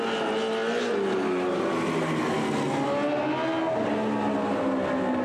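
Sprint car engines racing on a dirt oval, several at once, their pitch rising and falling as the cars come past and run through the turns.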